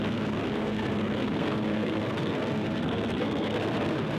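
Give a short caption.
Cessna 208B Caravan's turboprop engine and propeller running loud and steady, a constant drone with a low hum and a rush of wind noise.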